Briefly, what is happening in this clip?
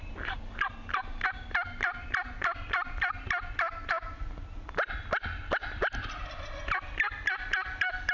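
Wild turkey toms gobbling loudly and close by from the roost, in three long rattling bouts that overlap like several birds answering one another.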